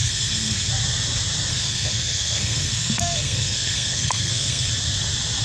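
Steady high-pitched insect drone over a low rumble, broken by a few short sharp clicks, the loudest about two and a half seconds in.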